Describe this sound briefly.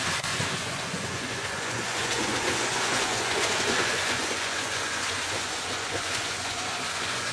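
00-gauge model trains running on the layout: a steady rushing rumble of wheels on track and small motors, swelling and fading several times as trains pass nearer and farther away.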